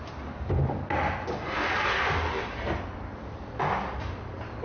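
Wooden kitchen cabinet doors being opened and shut: about four knocks and thuds, with a swell of rushing noise in the middle.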